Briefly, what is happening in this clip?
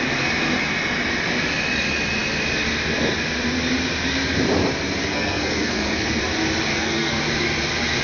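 Rubber-tyred MP89CC Paris Métro train pulling away and running through the tunnel, heard from inside the car.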